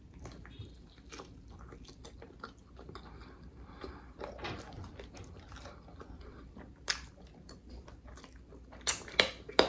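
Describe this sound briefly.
Close-miked chewing of a meat-and-vegetable pizza.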